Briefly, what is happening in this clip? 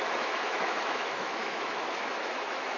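Shallow taiga river running over a stony riffle: a steady, even rush of water.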